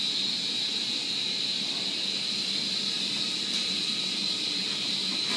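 Steady hiss throughout, with a few faint scratches and rustles about three and a half seconds in and near the end from a small dog pawing and burrowing into the bed's pillows and bedding.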